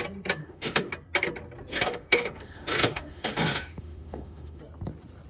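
Quick metallic clicking and clinking, about three to four strokes a second, of a spanner and hand working the bolt of a truck's underslung spare-wheel carrier. It stops about three and a half seconds in, leaving only a few faint clicks.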